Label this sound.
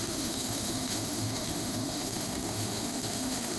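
frying pan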